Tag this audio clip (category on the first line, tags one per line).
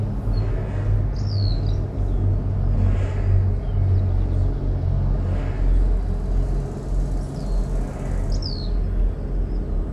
Soundscapes > Indoors
biennale
bird
birds
drone
exhibition
field-recording
low-frequency
metal
metallic
museum
nature
rumbling
spring